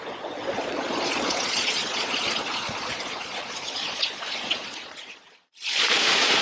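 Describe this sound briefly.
Water splashing from ground-level jet fountains onto wet paving, a steady rush of falling water.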